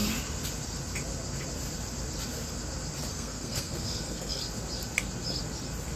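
Steady outdoor background hum with a few faint, short, high-pitched chirps in the second half, and a couple of small clicks.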